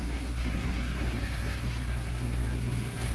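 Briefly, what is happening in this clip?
Outrigger boat's engine running steadily under way: a constant low drone under a steady rush of noise.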